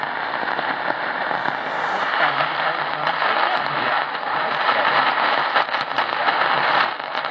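AM radio static from a Tecsun PL-680 tuned to 750 kHz on the medium wave band: a steady loud hiss full of crackling static crashes from distant thunderstorms, with a weak station barely coming through underneath.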